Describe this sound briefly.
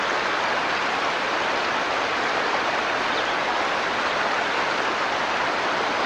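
Mountain creek flowing: a steady, even rush of running water.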